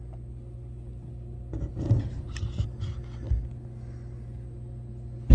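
Rustling and small knocks of a hand-held phone being moved and repositioned, then, near the end, a sudden loud rush of air on the microphone.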